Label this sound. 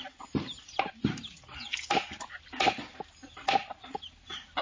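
knife chopping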